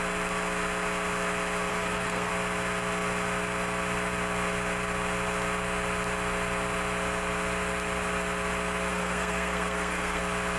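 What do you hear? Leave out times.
Steady electrical hum and hiss, several fixed tones held unchanged throughout, with no other sounds.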